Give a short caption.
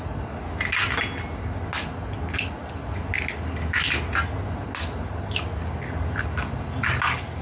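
Raw eggs being cracked one after another into a ceramic bowl.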